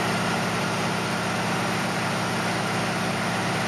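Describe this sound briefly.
A single-engine float plane's engine and propeller, heard inside the cabin.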